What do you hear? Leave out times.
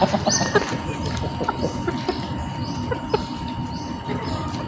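Bangkok gamefowl clucking.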